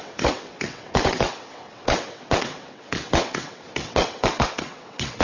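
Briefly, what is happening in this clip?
Aerial fireworks going off in quick succession.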